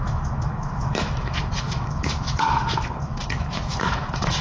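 Pickleball paddles striking the hard plastic ball in a rally: four sharp pocks, roughly a second and a half apart.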